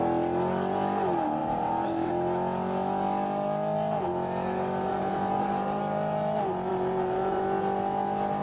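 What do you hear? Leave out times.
A 2021 Chevrolet Camaro 1LE with bolt-on mods accelerating hard, heard from inside the cabin. The engine note climbs steadily in each gear and drops sharply at each of four upshifts of its 10-speed automatic.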